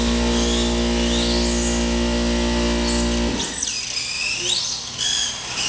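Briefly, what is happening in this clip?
Radio-controlled cars' electric motors whining, the pitch climbing and dropping repeatedly as they accelerate and slow around the track.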